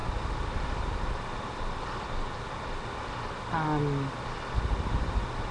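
Steady low rumble and hiss of an open microphone on a web-conference audio line while no one speaks, with a brief voice sound about three and a half seconds in.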